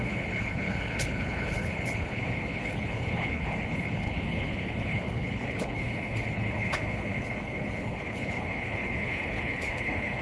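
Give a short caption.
Interior running noise of a Taiwan High Speed Rail 700T electric trainset travelling at speed: a steady rumble of wheels and running gear with a thin, steady high whine.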